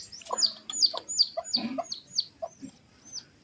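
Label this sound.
rooster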